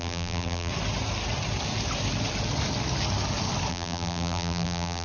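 Many small jets of a ground-level plaza fountain spraying and splashing onto wet paving: a steady hiss, with a low steady hum underneath.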